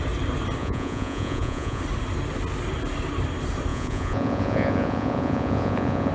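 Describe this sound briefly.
Passenger train in motion: a steady rumble of steel wheels running on the rails.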